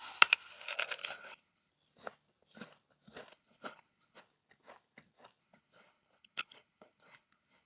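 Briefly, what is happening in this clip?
Close-miked biting into a whole crisp green apple.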